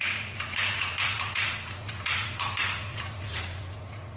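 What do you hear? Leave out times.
1883 Crown non-compression flame-ignition gas pumping engine being worked by hand with its handle but not yet running, as air is still being purged from the gas line. It gives about a dozen sharp mechanical clacks, each with a short hissing tail, in an uneven rhythm.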